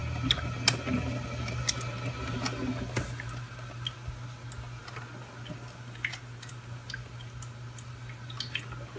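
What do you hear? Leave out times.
Black & Decker SpaceMaker drip coffee maker heating up after being switched on.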